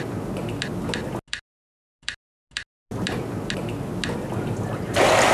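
Sharp single clicks or drips at uneven intervals over a low hiss, with the hiss cutting out for a stretch while the clicks go on. A louder, even rushing noise comes in for the last second.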